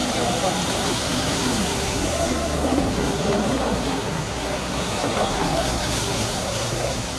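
SUVs in a slow-moving convoy with their engines running in a steady low hum, with indistinct voices of people around them.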